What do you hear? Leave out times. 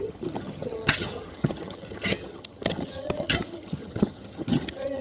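Indistinct, distant voices talking, with scattered crunching footsteps on a gravel road.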